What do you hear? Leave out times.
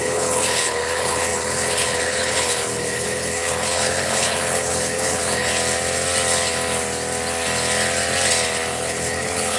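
Backpack brush cutter's small petrol engine running steadily at high speed as its cutting head slashes through weeds and grass, the engine note wavering slightly with each sweep.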